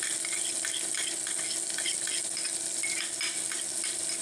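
Diced onions frying in hot ghee with cumin seeds: a steady sizzle with frequent short crackles and pops.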